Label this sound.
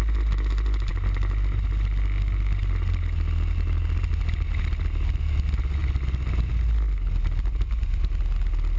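motor scooter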